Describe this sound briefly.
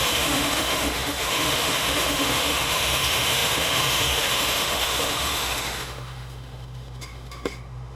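Electric mixer running steadily as it beats cake batter in a glass bowl.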